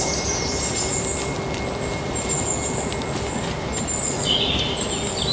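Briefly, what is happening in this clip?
Wild birds singing and calling.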